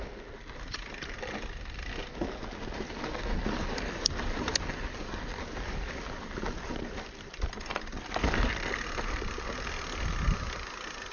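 Mountain bike riding along a dirt track: tyres rolling over stones, with scattered clicks and rattles from the bike and a low rumble that drops away near the end.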